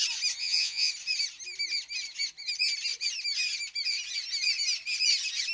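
A group of sparrows chirping rapidly and without letup, many short, overlapping calls a second, as they scuffle and fight on the ground.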